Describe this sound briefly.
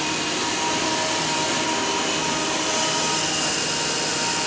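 Flatbed CNC cutting machine for PP hollow sheet running: a steady loud rushing noise, with a motor whine that shifts in pitch and a few clicks.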